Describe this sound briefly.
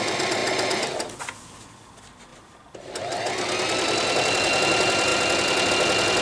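Electric sewing machine stitching a seam in two runs.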